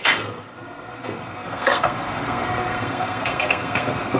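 Gas stove burner being lit: a sharp click just after the start, then the steady rush of the gas flame from about a second in, with a few lighter clicks and knocks over it.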